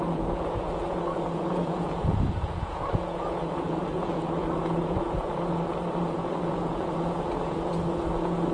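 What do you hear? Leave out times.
Electric bike's motor humming steadily as it rides along a paved trail, over road and wind noise.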